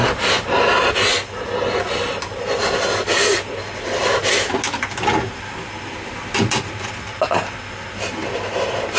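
Rustling handling noise, then a few sharp plastic clicks as hands work the front of a VCR. The loudest click comes about six and a half seconds in.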